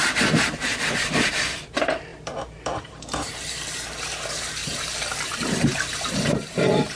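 Cast iron griddle scrubbed by hand in a sink for about two seconds, then tap water running steadily over it as it is rinsed. A few knocks come near the end.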